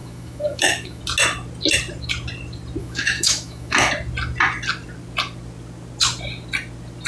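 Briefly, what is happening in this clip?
Close-up chewing of lettuce salad.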